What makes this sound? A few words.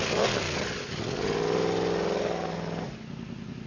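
motorcycle engine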